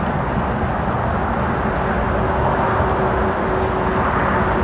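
EP1M electric locomotive hauling a passenger train, approaching from a distance: a steady rumble, with a faint steady hum coming in about halfway through.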